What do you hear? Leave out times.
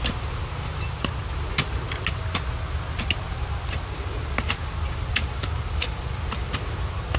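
Hoe blades chopping into dry, crusted soil.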